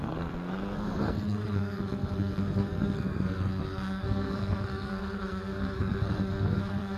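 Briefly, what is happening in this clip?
Electric motors and propellers of a DJI Flame Wheel F330 quadcopter, heard close from its onboard camera.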